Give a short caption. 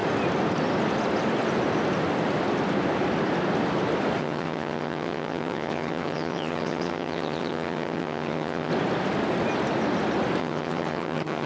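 Steady rush of fast-running water, with a few faint high chirps.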